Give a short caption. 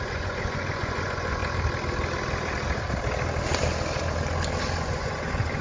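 Nissan Patrol Y60 off-roader crawling over a steep dirt bank.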